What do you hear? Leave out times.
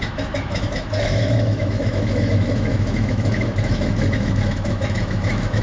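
1970 Chevelle SS 396's big-block V8 running and being revved a couple of times.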